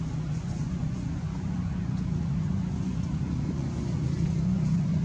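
Steady low drone of a motor vehicle's engine running, getting a little louder about four seconds in.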